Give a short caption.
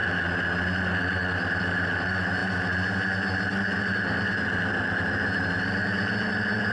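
Quadcopter's electric motors and propellers whirring steadily, heard close up from the camera mounted on the quad, with a strong high steady whine over a lower hum.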